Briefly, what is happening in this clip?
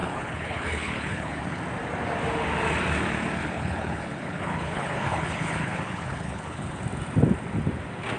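Road traffic going past on a bridge: motorcycles and cars passing one after another, the engine and tyre noise swelling and fading with each pass.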